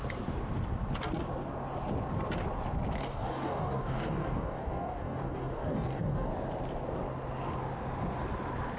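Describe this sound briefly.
Steady low motor hum under wind and water noise, with a few sharp clicks.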